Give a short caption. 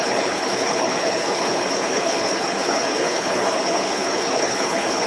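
Film projector running: a steady, even whir with a thin high whine.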